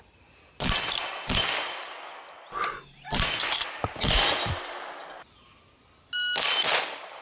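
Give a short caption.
Lever-action rifle fire from a short-stroke 1873 Winchester in 32-20 (32 WCF), a string of sharp shots in quick succession with steel targets clanging and ringing after the hits; a pause.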